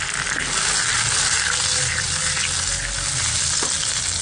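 Wet ground masala paste sizzling as it fries in hot mustard oil in an iron kadhai, stirred with a wooden spatula, with a light knock or two.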